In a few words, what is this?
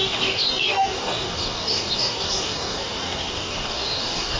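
bird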